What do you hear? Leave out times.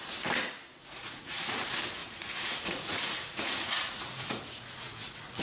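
Rustling and rubbing of stacks of paper banknotes being handled.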